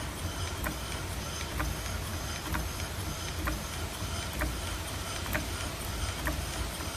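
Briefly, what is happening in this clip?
Stuart model beam engine (1-inch bore, 2-inch stroke) running slowly and smoothly.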